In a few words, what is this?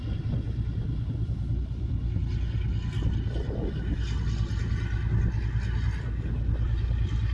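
boat engine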